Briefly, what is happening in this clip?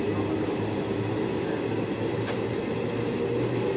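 Indian Railways passenger train coaches rolling past at low speed, a steady rumble of wheels on rail.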